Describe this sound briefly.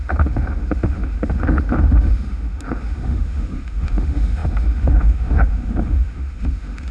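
Windsurf board planing fast over choppy water in gusty wind: a heavy, steady wind rumble on the microphone with irregular slaps and splashes of water against the board.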